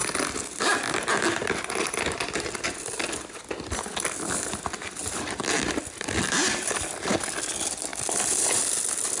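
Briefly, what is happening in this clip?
A glitter-and-rhinestone covered purse being handled and opened, with irregular scratching and rustling of its sparkly surface and zip.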